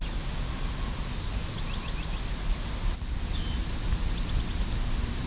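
Open-air ambience over calm water: a steady low rumble and hiss, with a few short high bird chirps about one and a half seconds in and again near the middle. It begins after half a second of silence.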